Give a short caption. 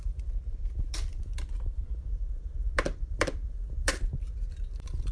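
Eggs being cracked on a bowl and dropped into a thick mash of black and pinto beans, with a utensil knocking in the bowl: scattered sharp taps, about six in all, over a steady low rumble.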